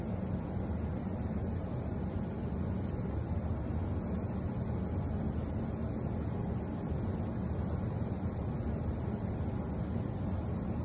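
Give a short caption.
Steady rumble and rush of airflow and engine noise inside an Airbus A220 flight deck on approach, even and unbroken, heaviest in the low range, with a faint steady hum above it.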